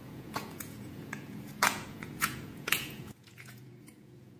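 A heart-shaped plastic slime tub handled and its snap lid prised open: a series of sharp plastic clicks and cracks, the loudest about two and three seconds in.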